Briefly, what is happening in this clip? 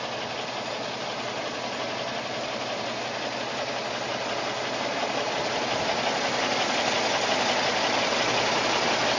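Kenworth cabover truck's diesel engine idling steadily, heard up close behind the cab.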